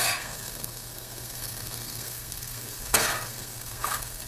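Spam, ramen noodles and mixed vegetables sizzling steadily on a hot steel Blackstone flat-top griddle. A metal spatula scrapes and tosses the food across the griddle three times: at the start, about three seconds in, and more lightly a second later.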